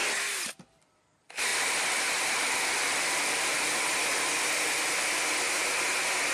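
Cordless drill driving a small chainsaw attachment, its chain cutting steadily through a small log. The sound drops out completely for under a second about half a second in, then resumes unchanged.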